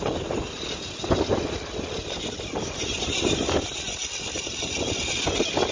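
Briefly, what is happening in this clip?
Redcat Gen7 RC crawler's electric motor whining steadily as the truck drives through shallow creek water, with irregular splashing and sloshing from the tyres.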